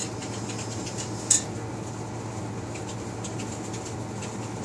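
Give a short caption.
Light clicks and scratchy taps at a stainless-steel water bowl as a cat paws at ice cubes in the water, in two spells of quick ticking.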